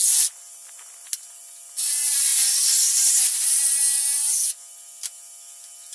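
Handheld power tool cutting overhead into old barn framing: a short burst of high buzzing whine, then a longer one of nearly three seconds whose pitch wavers as it works.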